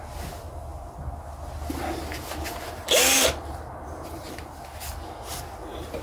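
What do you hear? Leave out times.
Cordless drill boring into a softwood timber rail.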